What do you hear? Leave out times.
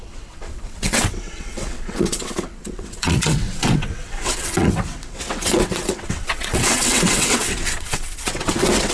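Items being lifted out of overhead wall lockers and moved about: a string of irregular sharp knocks and clunks of hard objects against the cupboard shelves and doors.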